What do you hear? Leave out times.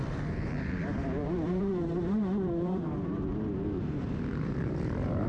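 Yamaha YZ125 two-stroke motocross bike engine under hard riding, its pitch climbing and dropping over and over as the throttle is worked and the gears change.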